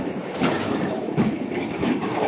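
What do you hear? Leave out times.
Tilt-A-Whirl ride running: the spinning car rattling and clunking over the platform, irregular sharp knocks over a continuous noisy rush.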